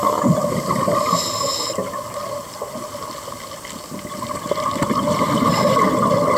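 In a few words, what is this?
water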